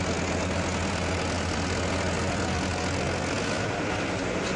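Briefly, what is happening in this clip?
Powertrac Euro 50 tractor's three-cylinder diesel engine running hard and steady under heavy load as it hauls a trolley loaded with sugarcane.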